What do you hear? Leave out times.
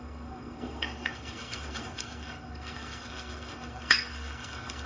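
A few light clinks and knocks of shaving gear being handled.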